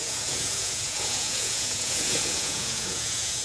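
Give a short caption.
Chopped collard greens sizzling as they sauté with bacon and fish sausage in an aluminium pot while being stirred: a steady frying hiss.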